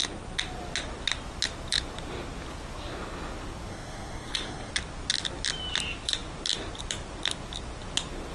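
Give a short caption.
Edwards chert arrowhead being worked with an antler tool: sharp, irregular clicks as small flakes snap off its edge, often in quick clusters of several.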